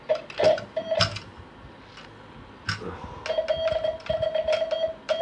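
A semi-automatic telegraph key (bug) sending Morse code, heard as an on-off sidetone beep with the key's contacts clicking. There are a few short beeps about half a second to a second in, then a fast run of dots from about three seconds in, from the freshly adjusted pendulum.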